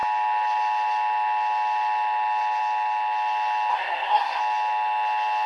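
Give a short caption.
Emergency Alert System alert playing through an Eton hand-crank weather radio's speaker.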